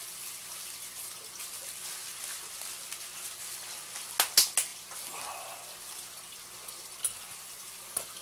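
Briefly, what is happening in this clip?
Plastic bubble wrap and packing crinkling and rustling as packed items are lifted out of a cardboard box.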